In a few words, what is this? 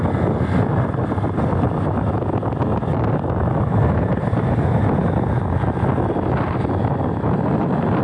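motorcycle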